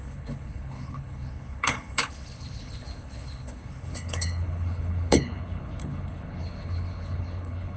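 Glass clinking from a jar of preserves being opened and handled among glass dishes: two sharp clicks about one and a half seconds in, a few ringing clinks a couple of seconds later, then one more sharp clink.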